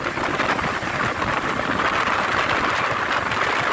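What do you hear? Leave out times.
Passenger train running, heard from an open coach door: a steady, loud rush of wheel-on-rail noise and passing air.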